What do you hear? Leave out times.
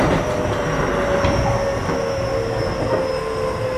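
Keio 8000 series electric train running, heard on board.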